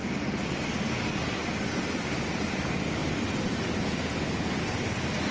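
Military helicopters (UH-60 Black Hawk and Mi-17) running on the ground, their turbine engines and rotors making a steady, even noise with a fast low pulsing.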